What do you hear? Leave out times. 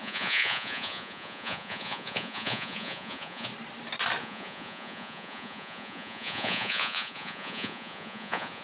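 Scissors clicking and snipping through packing tape and cardboard in scattered, irregular strokes. Between them come a few short rustles of cardboard and plastic wrap being pulled open.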